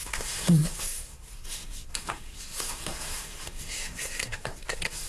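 Pages of a hardcover picture book being turned and smoothed flat: paper rustling with light taps and clicks. A brief sound of the reader's voice comes under a second in.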